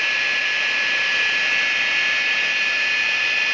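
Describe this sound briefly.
Converted GE J79 turbojet running at steady power: a rush of air with several steady high compressor whine tones.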